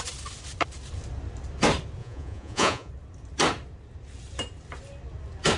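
Cleaver chopping a cooked chicken into pieces on a cutting board: sharp chops about once a second, the first one light.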